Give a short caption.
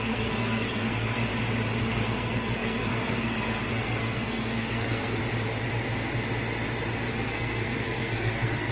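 Steady low machine hum with an even hiss over it, unchanging throughout.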